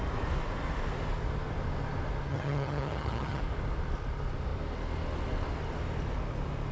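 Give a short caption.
Motor scooter's small engine running as it is ridden along a road, its tone rising and falling with changes in speed over a steady low rumble.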